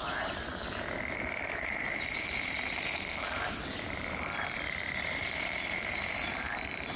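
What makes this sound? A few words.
birds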